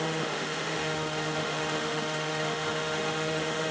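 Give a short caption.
Sport bike engine running at steady road speed, with wind rushing past.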